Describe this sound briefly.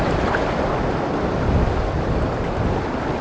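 Steady wind rumbling on the microphone, mixed with the rush and slap of choppy, wind-driven river water.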